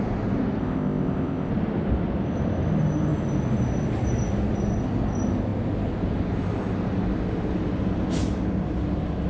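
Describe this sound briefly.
City street traffic.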